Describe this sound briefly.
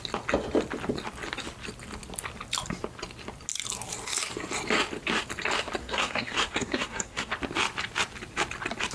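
Close-miked chewing of salmon sushi: a dense run of small wet mouth clicks.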